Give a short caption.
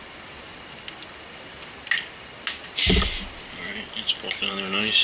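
Small clicks and handling noises as a brass fitting, gauge line and tape are worked by hand on a boost gauge.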